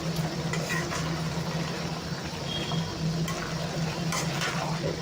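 Metal spoon stirring and scraping in an aluminium kadhai of potatoes and spring onion greens, with a faint sizzle underneath. There are a few light taps early on, and sharper knocks of the spoon on the pan come in the last second and a half, the loudest just before the end.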